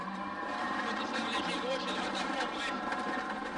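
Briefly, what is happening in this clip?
Cabin sound inside a Ford Focus RS WRC rally car: the engine running, its revs rising and falling.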